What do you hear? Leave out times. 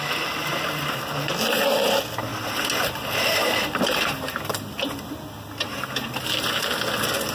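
Electric tracked robot chassis driving over concrete and dry grass: the rubber tracks rattle and crunch.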